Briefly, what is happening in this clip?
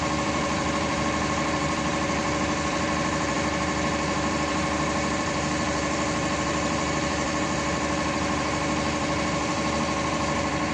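MAN diesel railcar standing with its engine idling: a steady, unchanging drone with a constant hum.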